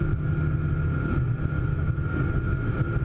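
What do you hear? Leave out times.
Scarab powerboat's engine running steadily while the boat cruises at an even speed: a constant low drone with a thin, steady high whine above it.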